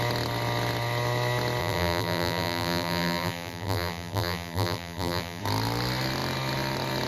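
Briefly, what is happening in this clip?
Robin NB351 two-stroke brushcutter engine running on test.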